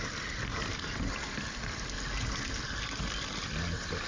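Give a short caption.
Tap water running into a stainless steel sink, splashing over cut potato pieces as they are rubbed and rinsed by hand in a plastic container.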